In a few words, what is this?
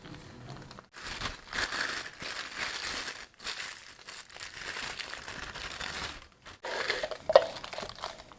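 plastic bag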